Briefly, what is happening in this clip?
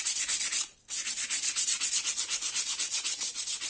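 Sandpaper rubbed by hand in rapid back-and-forth strokes over the metal head of an old sugar breaker (chipping hammer), sanding off rust: a steady, hissing scrub.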